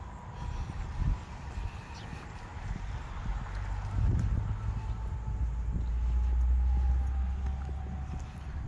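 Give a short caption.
Wind rumbling on the microphone.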